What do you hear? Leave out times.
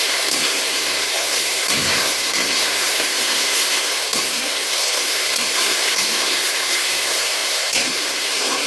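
Grated onion and green chillies sizzling in hot oil in a metal kadai while they fry to light brown, stirred with a flat metal spatula that clicks and scrapes against the pan.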